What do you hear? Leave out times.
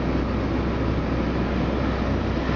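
Steady rumble of street traffic.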